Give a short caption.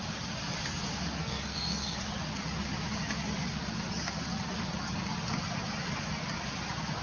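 Steady low rumble of background noise, with a few short faint high chirps scattered through it.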